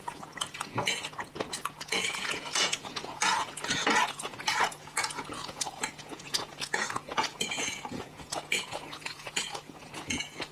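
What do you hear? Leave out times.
Forks and spoons clinking and scraping against plates as several people eat fast, in quick irregular clicks.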